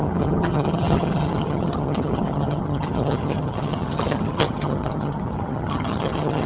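Wind rumbling on the microphone over water lapping around a small boat, with a few faint light knocks.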